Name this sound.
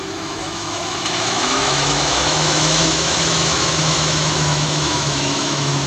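car engine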